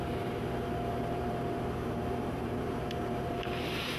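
Steady background hum and hiss of a room, with a faint steady tone through it and two faint ticks near the end.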